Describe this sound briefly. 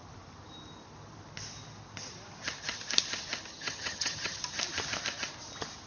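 Airsoft guns firing.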